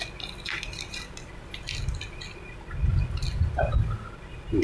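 Scattered faint clicks and ticks, a few seconds apart, with low dull knocks and rumbling about three to four seconds in.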